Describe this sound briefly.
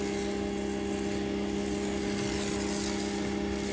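Greenworks C30 electric pressure washer running steadily, its motor and pump giving a constant hum, while a foam cannon on the lance sprays snow foam with a hiss that swells and fades several times.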